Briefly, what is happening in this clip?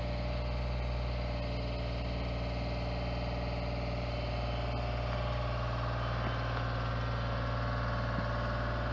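Genie articulating boom lift's engine running steadily while its hydraulic boom and platform are moved.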